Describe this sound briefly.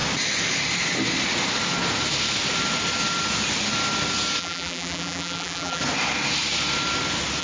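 Factory-floor noise from pneumatic rubber-bladder machines.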